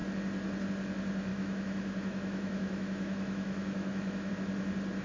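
Steady low electrical hum with a faint even hiss beneath it, unchanging throughout.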